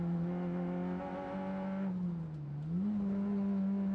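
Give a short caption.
Peugeot 106 rally car's four-cylinder engine heard from inside the cabin, driven hard. The engine note climbs steadily.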